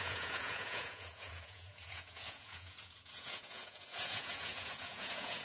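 Thin plastic mailer bag crinkling and rustling in irregular bursts as it is handled and unpacked.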